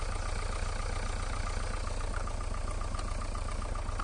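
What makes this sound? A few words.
diesel engine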